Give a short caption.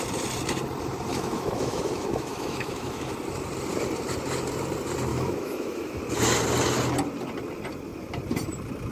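JCB 3DX backhoe loader's diesel engine running and revving up and down under hydraulic load as the backhoe works.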